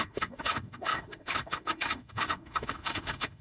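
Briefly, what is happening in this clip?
Socket ratchet clicking quickly and unevenly as the rear hub nut of a 2006 Fiat Grande Punto is spun off.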